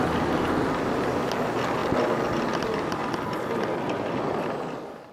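Large-scale garden model train running on brass track: a steady rolling rush with a few light clicks of wheels over rail joints, fading out near the end.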